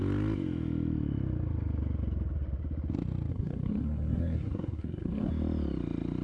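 Dirt bike engine on the move, revved up and down several times, with dirt and gravel clattering under the spinning rear wheel.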